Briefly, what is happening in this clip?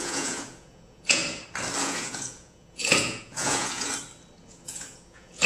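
Ice cubes clattering in a stainless steel pot as they are grabbed by hand.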